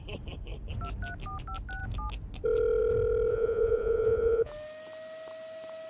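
Mobile phone dialing: a quick rising whoosh, then a fast run of touch-tone keypad beeps, then a loud steady phone tone held for about two seconds. After that, a quieter steady tone with regular light ticks takes over.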